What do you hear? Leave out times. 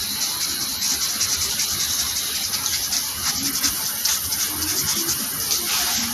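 Steady high-pitched hiss with a faint chirr, and light rustles and taps here and there.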